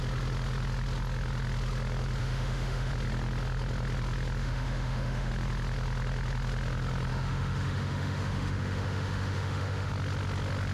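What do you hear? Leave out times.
Cessna 172's piston engine and propeller running at low taxi power on a grass strip.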